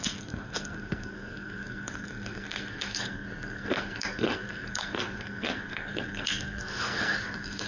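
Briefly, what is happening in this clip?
A person biting into and chewing a murg methi malai chicken leg piece, with many short wet clicks and crunches scattered throughout.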